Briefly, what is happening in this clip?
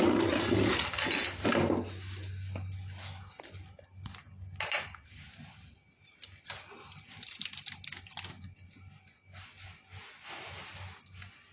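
Steel spatula clinking and scraping against a steel bowl as mango pieces cooking in sugar and spices are stirred.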